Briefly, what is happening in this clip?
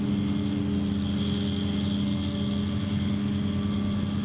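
Diesel engines of maize silage harvest machinery running steadily: first a Fendt tractor pulling a silage trailer beside the harvester.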